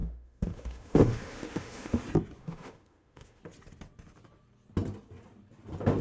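A sealed cardboard shipping case being handled and moved about on a table: knocks and thumps, with a longer scraping rub of cardboard starting about a second in and a cluster of knocks near the end.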